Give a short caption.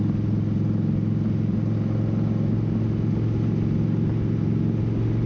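Cruiser motorcycle's engine running at a steady cruising speed, heard on board the bike, with a constant low drone and wind and road noise.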